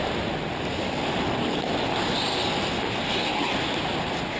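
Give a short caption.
Ice hockey play on the rink: skates scraping and carving the ice.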